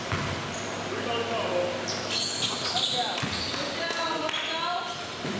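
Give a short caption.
Basketball bouncing on a hardwood gym floor in repeated sharp knocks, amid players' indistinct voices and shouts in a large gym.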